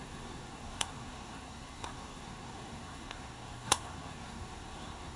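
A few sharp, faint ticks, about five at uneven spacing and the loudest about three and a half seconds in, as a strip of paper is drawn along a broadhead blade's edge and catches and pops off the burr. The catching shows that a burr has formed along the edge after the 1200-grit plate.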